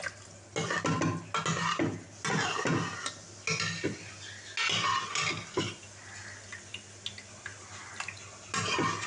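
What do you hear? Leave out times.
Metal ladle stirring thick sambar in a pressure cooker pot, clinking and scraping against the pot's sides in irregular bursts.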